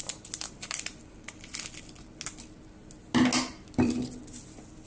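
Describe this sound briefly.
Small plastic seasoning sachets crinkling and being torn open, with seasoning shaken out over a dry block of instant noodles: long runs of sharp crackles.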